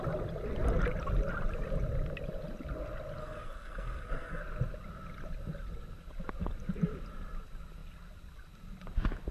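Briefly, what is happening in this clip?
Muffled underwater water noise: sloshing, gurgling and bubbles with low rumbles and scattered knocks.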